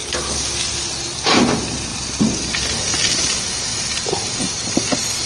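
Pork chops sizzling on a gas grill: a steady hiss, with a few light clicks of metal tongs against the grate and one short, louder burst about a second in.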